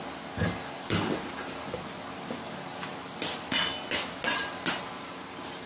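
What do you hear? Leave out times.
Stainless steel mesh strainer knocking and scraping against a stainless steel bowl as wet chopped jackfruit is tapped out of it.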